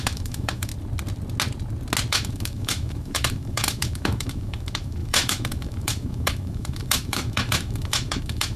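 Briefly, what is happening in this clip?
Fireplace fire crackling: irregular sharp pops and snaps, sometimes in quick clusters, over a low steady hum of the flames.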